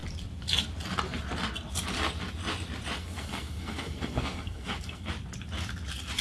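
People biting and chewing crisp Lay's Classic potato chips: a run of small crunchy crackles, with a sharper crunch about half a second in and another near the end.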